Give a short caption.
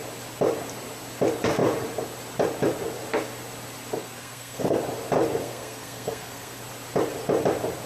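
Firecrackers going off in the background: dozens of sharp pops at irregular intervals, several coming in quick runs.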